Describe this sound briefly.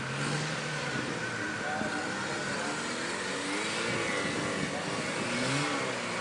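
Off-road 4x4 engines revving hard in a mud pit, the revs rising and falling again and again as the vehicles claw through mud and climb the banks, over a broad rushing noise.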